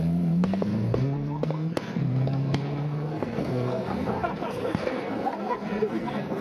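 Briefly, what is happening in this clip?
Subaru Impreza rally car's flat-four engine revving hard on a gravel stage, its pitch climbing and dropping again and again through gear changes as it approaches and goes by, with sharp cracks now and then.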